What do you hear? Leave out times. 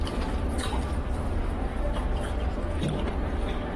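Close-up eating sounds: wet chewing and fingers squishing rice and curry together on a steel plate, with a few sharp clicks, over a steady low hum.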